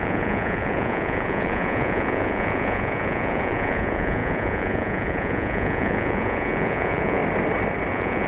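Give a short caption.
Rescue helicopter heard from on board: a steady, loud din of rotor and engine with a thin high whine.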